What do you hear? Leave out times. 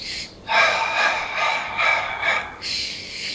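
A man's heavy, forced breathing during a Pilates abdominal exercise.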